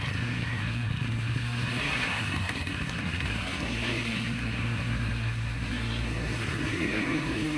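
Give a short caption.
A parade of motorcycles riding slowly past one after another, engines running steadily, with engine notes rising and falling as bikes go by.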